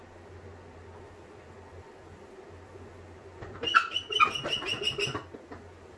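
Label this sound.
pump sprayer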